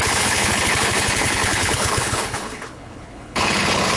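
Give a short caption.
Toro Recycler lawn mower's single-cylinder engine running steadily with a rapid clatter, lubricated with Head & Shoulders shampoo in place of motor oil and foaming out of the crankcase.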